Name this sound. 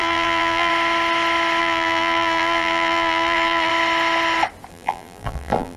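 cordless drill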